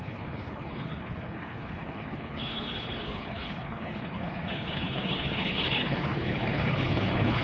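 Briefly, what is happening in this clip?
Road traffic going by.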